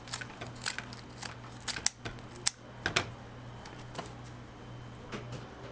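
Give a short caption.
Scissors snipping around the crisp edge of a freshly baked round waffle: a run of sharp snips and clicks.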